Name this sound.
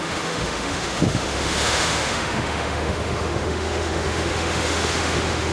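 ocean waves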